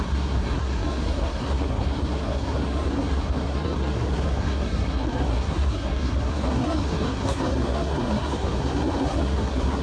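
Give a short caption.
Mixed freight cars of a train rolling past at a steady speed: a continuous rumble of steel wheels on the rails that holds even throughout.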